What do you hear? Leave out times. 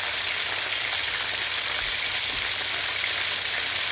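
Beef chapli kababs deep-frying in hot oil.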